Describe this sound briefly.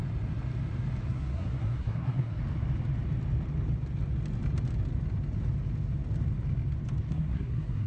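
Car driving on a gravel road, heard from inside the cabin: a steady low engine hum under a constant wash of road and tyre noise.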